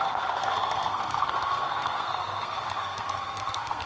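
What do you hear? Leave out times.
Bachmann class 37 model's DCC sound decoder playing a recorded English Electric diesel engine through its small speaker, fading steadily as the locomotive draws away. Light clicking of the model's wheels on the track runs under it.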